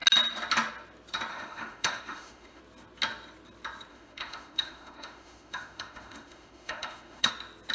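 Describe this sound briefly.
Steel hand tool and spindle nut clinking against the hub of a Dana 60 full-float axle. The nut is being tightened to set the wheel bearing preload.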